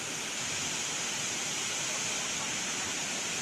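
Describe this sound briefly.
The steady, even rush of the Ngabatata waterfall, falling about 100 m down a cliff into a pool.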